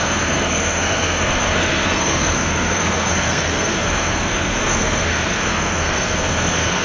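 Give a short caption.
Turbine noise from an Airbus A350-900 airliner during pushback: a steady rush with a high steady whine over it.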